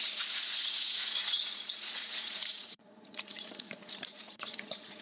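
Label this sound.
water tap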